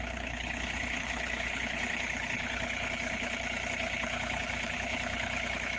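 Komatsu PC30MR-5 mini excavator's diesel engine idling steadily, heard with the engine cover open.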